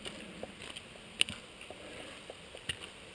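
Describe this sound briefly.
Footsteps and walking-stick tips striking rock on a stony trail.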